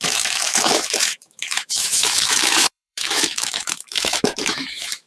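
Clear plastic sleeve crinkling loudly as a rolled diamond-painting canvas is pulled out of it, in several stretches of rustling with short pauses between.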